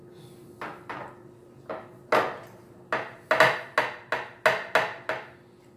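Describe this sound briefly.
A glass baking dish knocking against a granite countertop while croissant dough is pressed into it and the dish is shifted.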